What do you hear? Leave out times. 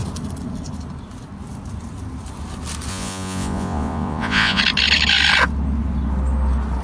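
A broody hen making low, continuous vocal sounds while she scrapes eggs back under herself through dry leaves. Several brief scratchy rustles of the leaves break in.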